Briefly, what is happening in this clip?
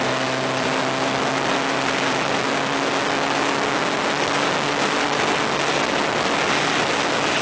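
Motorcycle engine running at road speed under heavy wind rush on the microphone; the engine note rises slowly a couple of times as the bike pulls harder.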